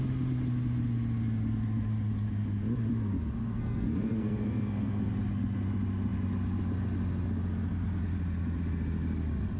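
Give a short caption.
Motorcycle engine running steadily under the rider, its pitch drifting slowly down as the bike slows.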